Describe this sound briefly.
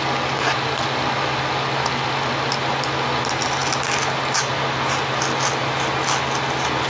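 Hands handling and fitting small foam model-airplane parts at the tail: scattered light clicks and rustles over a steady low hum.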